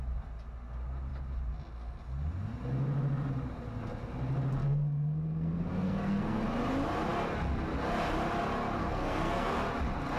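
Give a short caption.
Ford Triton 6.8L V10 in a 1970 Ford F100 pickup accelerating hard.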